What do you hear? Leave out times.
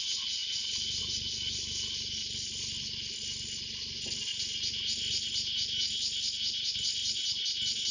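Dense, steady chorus of night insects trilling in forest.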